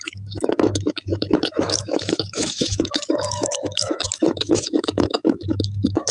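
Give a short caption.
Close-miked chewing and crunching of dry grey clay chunks: a dense, continuous run of crisp crackles and mouth sounds.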